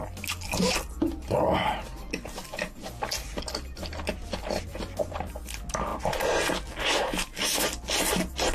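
Close-miked eating: a couple of gulps from a noodle cup near the start, then crisp crunching bites and chewing of a fried, breaded snack, with many sharp crackles.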